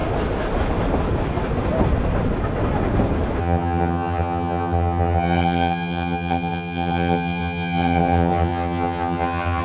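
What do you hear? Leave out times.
Train running on the rails with a steady rumble and clickety-clack.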